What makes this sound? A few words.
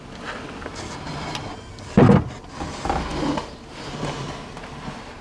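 knock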